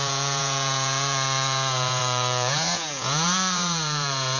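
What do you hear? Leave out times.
Small 25cc top-handle chainsaw cutting mango branches, repeatedly revving up to full throttle and dropping back to idle between cuts.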